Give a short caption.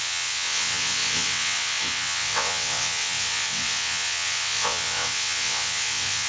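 Diced zucchini, onion and garlic sizzling in olive oil in a nonstick skillet as they are stirred with a spoon.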